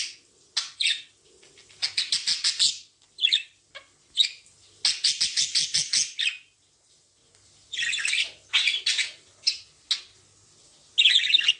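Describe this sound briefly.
Budgerigar chirping and warbling in bursts of fast, high chirps separated by short pauses.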